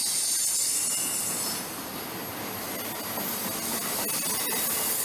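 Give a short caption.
Union Pacific intermodal freight train rolling by with its wheels squealing. The high squeal swells and fades several times over the steady noise of the cars, with scattered clicks of wheels on the rail.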